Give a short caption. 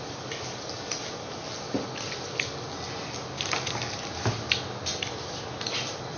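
A child chewing a snack close to the microphone: wet mouth sounds with a few small clicks and smacks, over a steady low hum.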